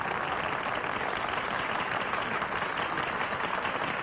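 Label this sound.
applause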